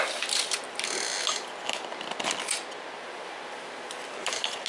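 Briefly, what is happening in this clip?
Scattered short plastic clicks and knocks of kitchen handling: the clear plastic food processor bowl being set down on the counter and the camera being moved.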